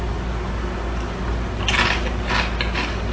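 A person tasting salsa off a spoon: quiet mouth and eating sounds, with a few soft short noises about two and two and a half seconds in, over a low steady room hum.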